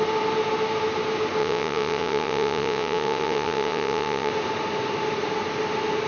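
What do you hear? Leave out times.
Steady running noise of industrial machinery: a constant hum with a steady mid-pitched tone over an even rush of noise.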